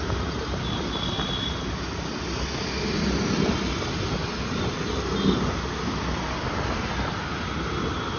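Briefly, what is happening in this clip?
Busy city road traffic: a steady rumble of engines and tyres, with vehicle horns honking many times, some short toots and some held longer.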